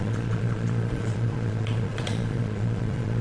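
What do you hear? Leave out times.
Sparse keystrokes on a computer keyboard, a few scattered clicks in small clusters, as text is deleted and retyped. A steady low hum runs underneath.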